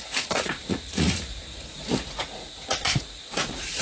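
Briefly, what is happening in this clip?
Scattered light clicks, taps and rustles of hands handling a USB cable and plugging it into a desktop computer's USB port, at irregular intervals.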